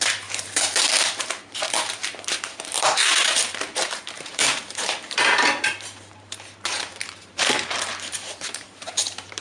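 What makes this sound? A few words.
scissors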